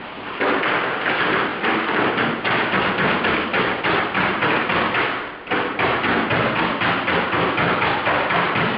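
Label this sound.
wall striking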